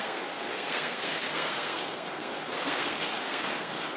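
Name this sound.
dog paws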